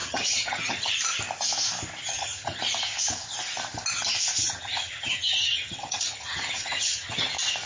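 A wooden spatula stirs thick kodo millet sweet pongal in a pressure cooker pot, with irregular clinks and knocks of a steel spoon against a steel bowl as ghee is spooned in.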